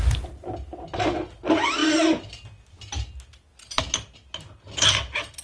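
Metal clicks, knocks and short scrapes of a collar being worked on the sleeve of an Eleiko barbell loaded with bumper plates.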